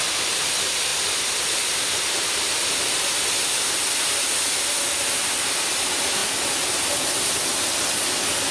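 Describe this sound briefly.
Narrow-gauge Garratt steam locomotive hauling its coaches past.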